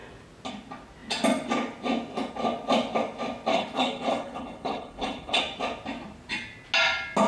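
Light metallic clicking as 5 mm Allen head bolts are screwed into the two metal halves of a garden hose reel, about three clicks a second, with one louder ringing knock about six and a half seconds in.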